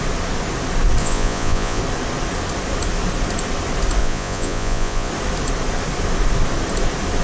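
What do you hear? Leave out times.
Computer mouse clicking: about a dozen light, irregular clicks, some in quick pairs, as a list is clicked and scrolled through. There is a steady faint hiss and hum underneath.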